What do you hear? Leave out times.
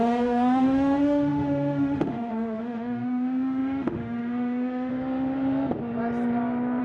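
Rally cars, a Mitsubishi Lancer Evolution and a Subaru Impreza, each with a turbocharged four-cylinder engine, accelerating hard past the camera. The engine note climbs and snaps down at each quick upshift, again and again.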